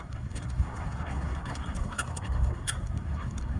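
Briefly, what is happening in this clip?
Two dogs playing together with short high-pitched squeaks a few times.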